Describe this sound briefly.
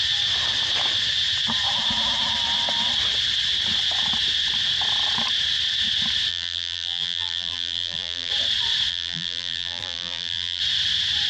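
Steady, unbroken high-pitched drone of a forest insect chorus.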